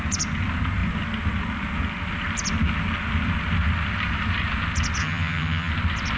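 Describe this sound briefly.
ROPA Maus 5 sugar beet cleaner-loader working at a distance: a steady machine rumble under a steady rushing noise.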